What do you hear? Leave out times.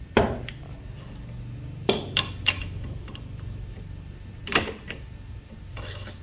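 Irregular sharp metallic clinks and clicks of a socket wrench and pulley-holding tool against a scooter's CVT drive pulley as its nut is tightened.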